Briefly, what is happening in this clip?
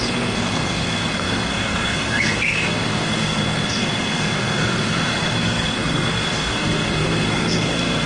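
Rural outdoor ambience.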